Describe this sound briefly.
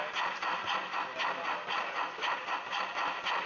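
Sound module of a model BR 80 steam tank locomotive.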